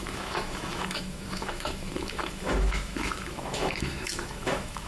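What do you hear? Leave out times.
A person biting into and chewing a soft sesame brioche bagel filled with cream cheese, air-fried bacon, fried egg and mushrooms.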